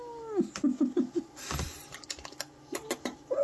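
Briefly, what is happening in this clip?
Kittens meowing.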